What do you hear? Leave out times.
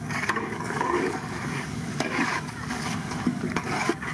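Prawns frying in oil in a large wood-fired pan, stirred with a long metal ladle that knocks and scrapes against the pan now and then. A steady low rumble runs underneath, and people's voices come and go.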